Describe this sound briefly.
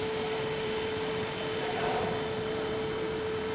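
A steady, single-pitched mid-range hum that holds unchanged throughout, over a faint background hiss.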